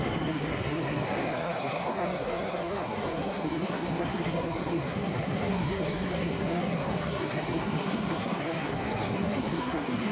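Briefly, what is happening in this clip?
Container wagons of a freight train rolling steadily past on the main line.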